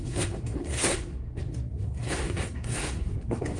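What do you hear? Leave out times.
Wrapping paper being torn off a gift box, with tissue paper rustling, in a string of short rips and crinkles.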